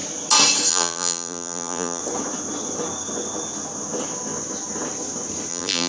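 A stainless-steel lid is set onto a steel pot of boiling rice with a sharp metallic clank a little under half a second in, ringing briefly. After it there is a steady low hiss from the pot boiling on a gas burner at full flame.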